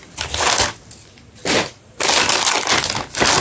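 Packaging crinkling and rustling in irregular bursts as it is handled, with short pauses in the first half and near-continuous rustling in the second.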